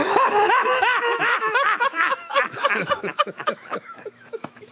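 Men laughing hard, a fast run of pitched laughs in the first few seconds that thins into quieter chuckles toward the end.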